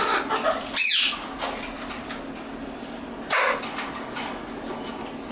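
Moluccan (salmon-crested) cockatoos calling: two short, loud squawks with sweeping pitch, about a second in and about three and a half seconds in, with softer chatter just before the first.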